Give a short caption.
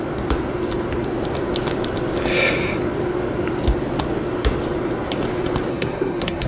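Small, irregular metallic clicks and scraping of a lock pick and tension wrench working the pins inside a BEST padlock's tight PKS WC keyway, single-pin picking toward a false set.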